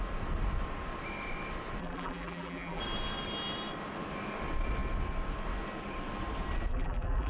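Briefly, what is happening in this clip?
Boeing 767-300ER jet engines running at idle on the ground: steady high whining tones over a gusty low rumble.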